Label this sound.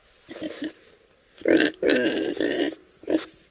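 bear; wild boar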